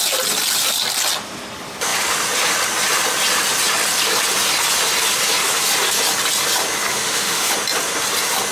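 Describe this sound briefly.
Wire whisk beating an egg and flour batter in a large stainless steel bowl, the wires rattling fast against the metal.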